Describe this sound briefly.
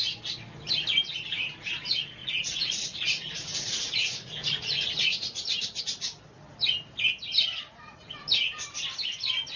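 A flock of small aviary parrots chattering, a dense run of rapid high chirps from many birds at once.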